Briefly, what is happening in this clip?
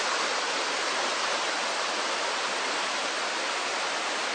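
River water rushing over boulders in shallow rapids: a steady, unbroken rush of flowing water.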